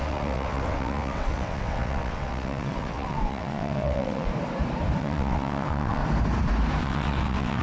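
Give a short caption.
A faint emergency-vehicle siren wailing up and down over a steady low rumble of traffic and wind.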